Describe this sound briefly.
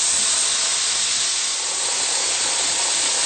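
N-gauge KATO E4 Series Shinkansen model train running on layout track: a steady, loud hissing rush of wheels on rail.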